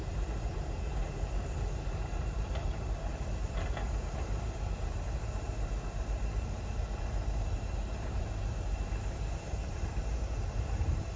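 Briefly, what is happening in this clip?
An engine running steadily, a low even rumble with no change in speed.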